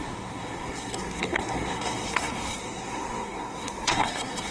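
Handling noise: a few sharp clicks and taps as the stitched strap and fabric scraps are handled and set down on the floor, the loudest a quick double click near the end, over a steady faint hiss.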